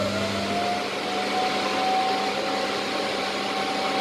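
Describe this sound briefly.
Inside the cab of a ChS4T electric locomotive: a steady electrical hum.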